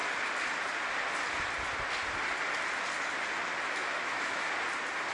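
Steady rain falling, an even hiss without a break, with a short low rumble about a second in.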